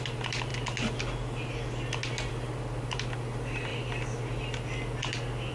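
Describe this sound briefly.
Typing on a computer keyboard, key clicks coming in scattered quick bursts, over a steady low electrical hum.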